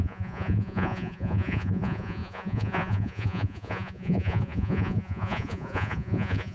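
Footsteps of people walking on a dirt path, irregular and uneven, over a heavy low rumble and indistinct voices.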